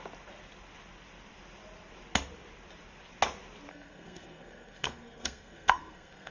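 Meat cleaver chopping through a thick steak of a large scaled fish onto a wooden chopping block: five sharp chops over about three and a half seconds, the last the loudest.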